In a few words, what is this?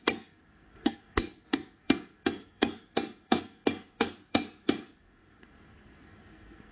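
hammer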